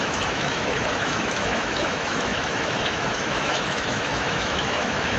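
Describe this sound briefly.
Steady heavy rain pattering on a waterlogged yard, mixed with rainwater spilling from a drain pipe into the puddle.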